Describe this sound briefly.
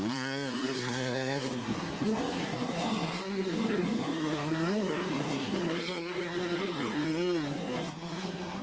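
Motocross bike engines revving hard as riders race past, several engine notes overlapping and rising and falling with the throttle.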